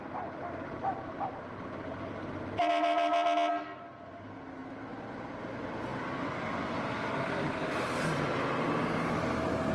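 Fire engine's air horn sounding one blast of about a second, followed by the truck's diesel engine growing louder as it pulls out and drives close by.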